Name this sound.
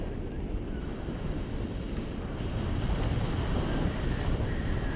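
wind noise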